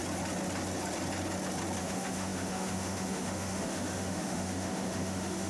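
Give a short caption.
Kubota DC60 combine harvester's diesel engine running steadily while it cuts rice, its low engine hum overlaid by the even rattle and whir of the cutting header and threshing machinery.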